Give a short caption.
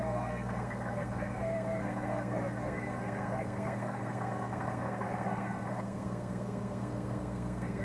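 Diesel locomotive engines idling with a steady low hum.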